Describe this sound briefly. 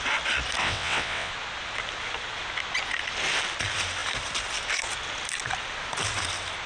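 Dry hardwood being split and shaved by hand into kindling.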